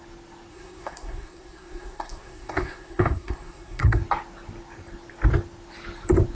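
Computer mouse clicks and a few keyboard keystrokes, irregular and sharp, over a faint steady hum.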